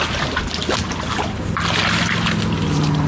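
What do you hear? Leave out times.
A motor running with a steady low hum.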